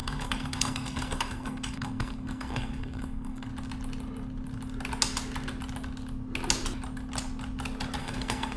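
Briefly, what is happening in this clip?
Typing on a computer keyboard: an irregular, continuous run of keystrokes, with a steady low hum underneath.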